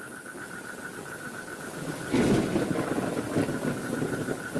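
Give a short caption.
Steady rain with rolling thunder.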